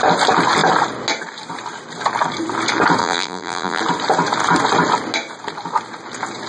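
Tube pasta being stirred quickly through raw egg yolks in a metal pot: a wet, sticky shuffling with scattered sharp clicks of the utensil against the pot.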